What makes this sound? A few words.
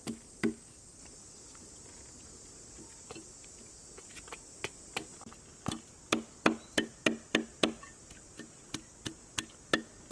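knife cutting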